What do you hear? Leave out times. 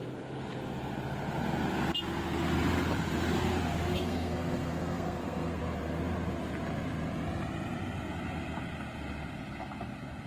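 Motor vehicle engines passing on a rough road.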